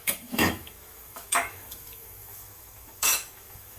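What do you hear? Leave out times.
Metal kitchenware clinking and knocking: about five separate sharp clinks of utensils against steel pots.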